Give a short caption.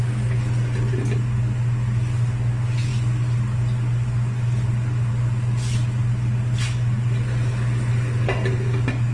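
Steady low hum of a kitchen appliance fan, the loudest sound throughout, over the soft bubbling of a pan of vegetables simmering.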